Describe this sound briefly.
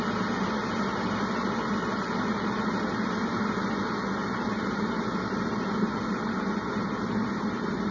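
Krups cool-touch stainless steel electric kettle heating water toward the boil, a steady hiss and rumble.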